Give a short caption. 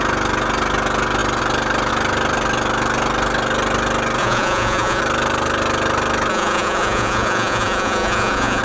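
Engine of a motorised outrigger boat (bangka) running steadily at a constant speed while the boat is under way.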